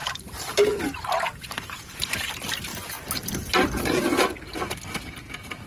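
Water trickling and splashing as a camp bowl is rinsed and tipped out, with two light knocks of dishes around the middle.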